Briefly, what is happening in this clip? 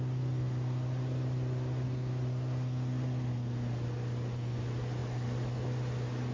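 Mercury outboard jet motor pushing a jon boat up a shallow rapid.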